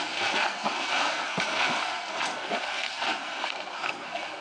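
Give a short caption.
A horse wading through a shallow creek.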